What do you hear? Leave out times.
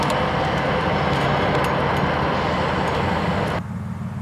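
Diesel freight locomotives running as they move away around a curve, their engine drone fading slowly, with a few sharp high wheel squeals or clicks.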